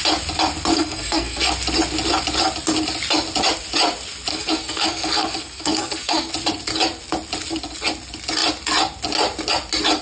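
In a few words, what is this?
stir-frying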